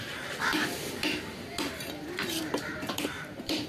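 Heavy fish-cutting knife striking down onto a wooden log chopping block: about seven sharp knocks, irregular, roughly half a second apart.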